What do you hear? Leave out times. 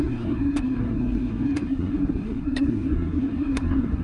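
Steady low mechanical hum of running machinery or an idling engine.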